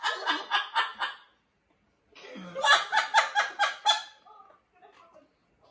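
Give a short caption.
Jubilee hybrid macaw mimicking human laughter.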